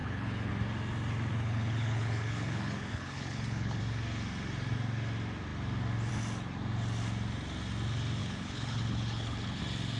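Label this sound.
engine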